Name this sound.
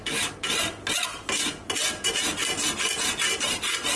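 metal file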